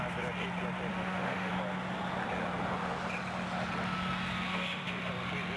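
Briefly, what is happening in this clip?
Air traffic control radio feed between transmissions: an even hiss with a steady low hum and faint, unclear voices.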